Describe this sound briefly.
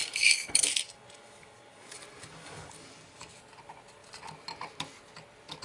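Small clicks, taps and clinks of hard little parts and hand tools being picked up and set down on a desk during lens reassembly.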